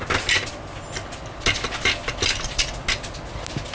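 Light clicks, taps and short scratchy scrapes of small tools and parts handled on a workbench. There is a scrape about half a second in, a cluster of strokes in the middle, and a few sharp single clicks near the end.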